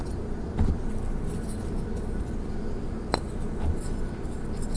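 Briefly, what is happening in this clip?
Reformed gym chalk crumbling and crunching in the hands.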